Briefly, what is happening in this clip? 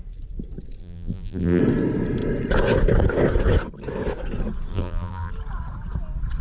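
Irregular rushes of seawater sloshing and gurgling around an action camera held at and just under the surface, with muffled, voice-like sounds mixed in.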